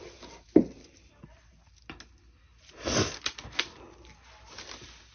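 Handling noises: a single sharp knock about a second in, then a short run of rustling and light taps about three seconds in.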